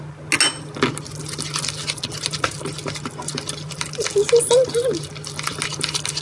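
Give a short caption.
Wire balloon whisk beating a thick egg-yolk and flour sponge-cake batter by hand in a plastic bowl: fast, irregular clicking and tapping of the wires against the bowl.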